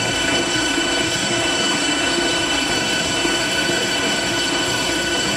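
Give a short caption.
Steady electrical hum and whine made of several unchanging tones over a faint hiss, the background noise of the recording chain with no one speaking.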